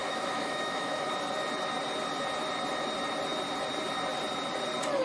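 Electric stand mixer motor running steadily as it mixes a very soft dough. Near the end it is switched off with a click, and the pitch falls as the motor winds down.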